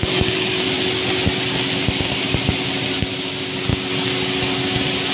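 Steady hum and hiss of welding-shop machinery, with irregular light clicks about twice a second.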